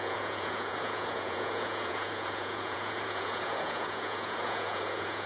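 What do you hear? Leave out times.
Vacuum cleaner running: a steady rushing of air sucked through the hose nozzle over a low hum, swelling and easing slightly as the nozzle is moved about.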